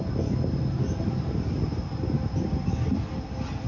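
Low, uneven rumble of wind buffeting a phone microphone outdoors by the sea.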